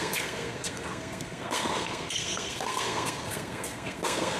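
Tennis balls struck by rackets and bouncing on a hard court in a groundstroke rally: sharp pops about every one to one and a half seconds, the first right at the start as a forehand is hit, echoing in the indoor tennis hall. A short squeak about halfway through.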